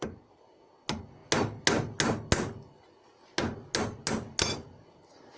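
Copper-faced hammer striking a steel socket to press a 1 mm steel blank down into the hole of a die held in a vice. About ten sharp metallic blows, mostly in two quick runs of four, with a single blow near the start and another near the end.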